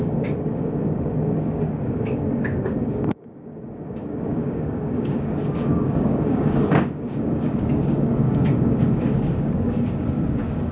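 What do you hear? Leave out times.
Helsinki city tram running, heard from inside the car: a steady rumble of wheels on the rails with scattered clicks and rattles.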